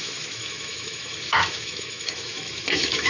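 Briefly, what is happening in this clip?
Chicken karahi masala frying in a pot, a steady low sizzle.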